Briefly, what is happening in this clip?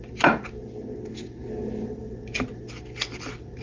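Light taps and clicks of tomato slices being picked off a paper plate and laid on naan bread on a tray.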